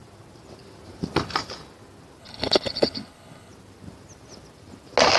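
Waster striking a wooden pell: a quick cluster of knocks about a second in, then one hard crack near the end, the loudest. A short buzzy rattle comes in between.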